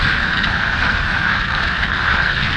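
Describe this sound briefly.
Wind rushing over a camera mounted on a moving Honda X4 motorcycle.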